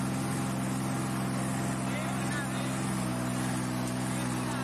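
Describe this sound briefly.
New Holland 3630 tractor's three-cylinder diesel engine running steadily under load as it pulls a disc harrow through the soil.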